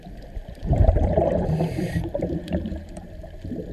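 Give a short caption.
Muffled underwater sound picked up by a camera in its housing.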